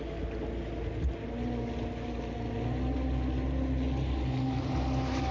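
Motorboat engine running steadily, with a single thump about a second in. After the thump a lower, slightly louder engine note comes in as the boat gets under way.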